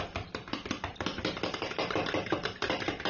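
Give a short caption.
A fork beating an egg and almond-milk batter in a plastic bowl, the tines clicking quickly and evenly against the bowl's sides.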